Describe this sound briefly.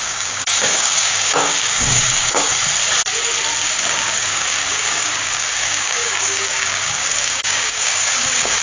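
Chopped tomatoes, onions and ground spices sizzling steadily in hot oil in a wok.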